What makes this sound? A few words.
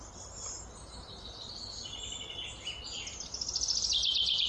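bird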